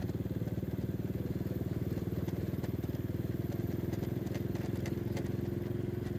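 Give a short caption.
A small motorcycle engine running at a steady cruise, heard from the saddle, its note wavering slightly.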